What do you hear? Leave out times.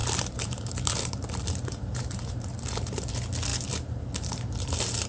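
Plastic wrapper on a small pack of Pokémon energy cards crinkling and tearing as it is picked open by hand.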